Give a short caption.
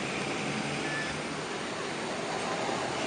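A large diesel intercity coach driving past close by: engine running with tyre noise on the road.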